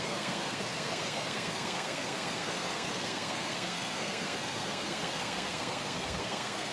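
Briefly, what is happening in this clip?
Ariake Falls, a waterfall, sending down an even, unbroken rush of falling water that holds at the same level throughout.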